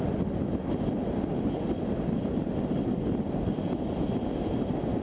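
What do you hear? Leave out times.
Steady rush of wind and tyre-and-road noise from a car cruising on a highway, with wind buffeting the microphone; no distinct engine note stands out.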